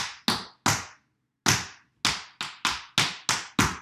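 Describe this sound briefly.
Tap shoes' metal taps striking a wooden floor in a repeated footwork pattern of taps and hops.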